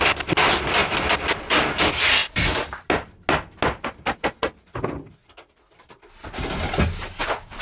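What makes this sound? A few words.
wire mesh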